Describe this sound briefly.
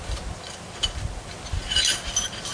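Small clicks and light clinks of metal camp gear being handled at a camp table, scattered and faint.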